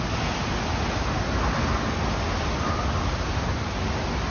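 Hurricane Irma's wind and driving rain, a steady rushing noise with a deep rumble of wind buffeting the microphone.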